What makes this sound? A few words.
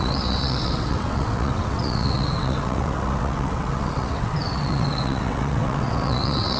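birds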